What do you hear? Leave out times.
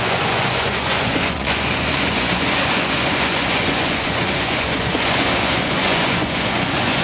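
Heavy downpour on a car's roof and windshield, heard from inside the cabin while driving: a loud, steady rushing hiss.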